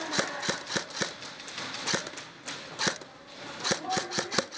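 Airsoft guns firing: a run of sharp, irregular clicking shots, several a second, coming thicker near the end.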